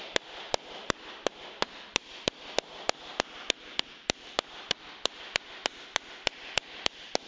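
Flat hardwood slapper striking a sheet of low carbon steel laid over a lead-shot bag: a steady run of sharp slaps, about three a second. The forceful blows are working shape into the flat panel.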